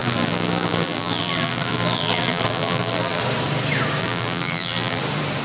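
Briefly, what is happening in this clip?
Outdoor ambience: scattered bird chirps and a few short whistled calls that fall in pitch, over a steady low background hum.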